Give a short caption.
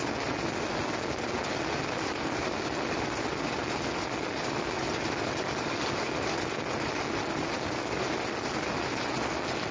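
Monsoon-season rain falling steadily on garden leaves, an even, unbroken hiss of drops.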